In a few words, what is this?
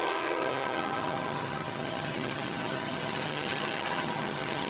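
train horn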